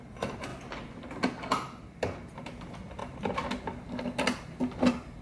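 Metal clasps of a painted metal carrying case being worked open by hand: a series of irregular clicks and knocks, bunched into quick clusters in the second half.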